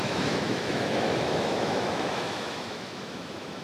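Small waves washing up onto a sandy beach, the surf swelling about a second in and easing off toward the end.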